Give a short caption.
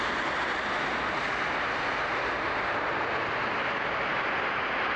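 Jet engines of a twin-engine widebody airliner on the runway, a loud steady rush.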